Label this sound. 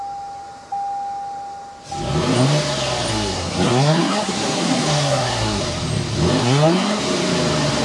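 pickup truck engine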